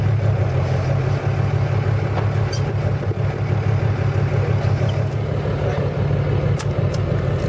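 A charter fishing boat's inboard engine running steadily while trolling, a constant low hum.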